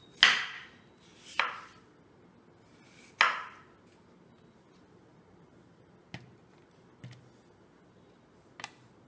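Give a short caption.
Broad cleaver-style kitchen knife slicing through a peeled raw potato and striking a wooden cutting board.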